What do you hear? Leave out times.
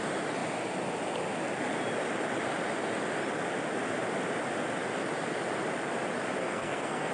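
Shallow rocky river rushing over stones in a steady wash.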